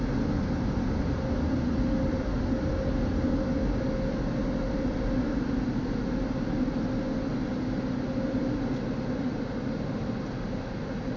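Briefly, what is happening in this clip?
MacNeil car wash blower dryers running.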